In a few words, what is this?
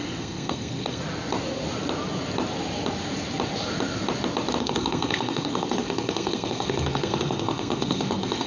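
push button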